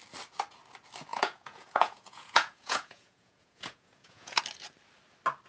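A Matchbox blister card, plastic bubble and cardboard backing, being torn open by hand: a run of irregular snaps, crackles and tearing sounds.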